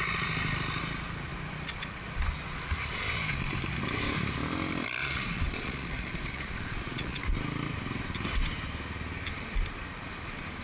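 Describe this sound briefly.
Suzuki RM-Z250 dirt bike's single-cylinder four-stroke engine running, its pitch rising and falling with the throttle, heard muffled through a helmet-mounted camera's housing with wind rush and a few sharp knocks from bumps in the trail.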